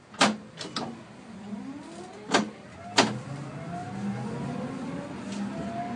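Kumamoto City Tram 8800-series car pulling away from a stop: its electric traction motor whine climbs steadily in pitch as the tram speeds up. Several sharp clunks come in the first few seconds.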